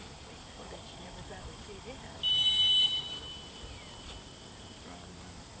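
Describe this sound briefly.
A single blast on a retriever handler's dog whistle.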